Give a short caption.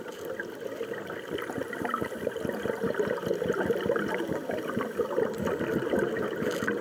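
Underwater sound picked up by a submerged camera: a steady, dense crackle of tiny clicks, typical of snapping shrimp on a coral reef.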